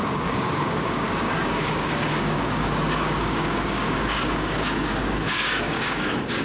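Diesel engine and tyres of a UD Nissan Diesel tractor unit hauling a flatbed trailer loaded with steel coils as it drives slowly past close by. A low engine hum drops away about five seconds in as the cab moves on.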